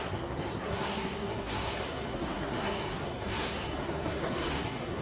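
Automatic vertical packaging machine running with a steady mechanical hum. A sharp hiss of air comes about every two seconds, four times in all, each followed by a shorter, fainter hiss as the pneumatic sealing jaws cycle.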